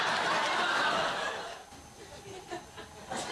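Laughter and chuckling that die away about halfway through, followed by a brief quieter gap.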